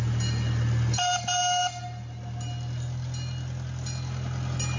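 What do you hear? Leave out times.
Miniature CP Huntington replica train locomotive's engine running steadily as it approaches and passes.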